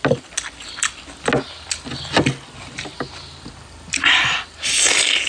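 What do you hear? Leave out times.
Close-up eating sounds of a person eating rice and pork curry by hand: short wet smacks and clicks of chewing.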